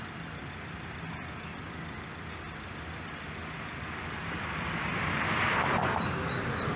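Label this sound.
tram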